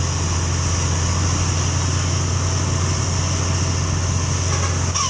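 Steady engine drone and wind rush from a moving motorcycle following a Scania 380 double-decker bus uphill. About four and a half seconds in there is one short falling whistle, which is heard as a "fiu".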